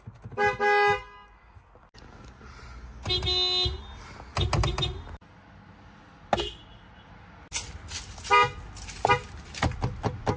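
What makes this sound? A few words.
car horn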